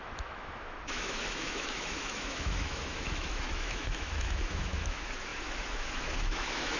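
Steady rushing hiss of a small creek, starting suddenly about a second in, with low rumbling on the microphone. Before it come a few faint ticks of footsteps through dry brush.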